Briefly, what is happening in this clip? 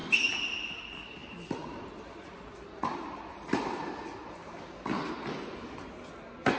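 Tennis balls struck by rackets and bouncing on an indoor hard court in a rally.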